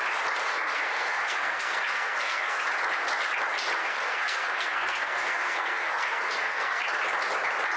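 Audience applauding: loud, steady clapping at the close of a speech.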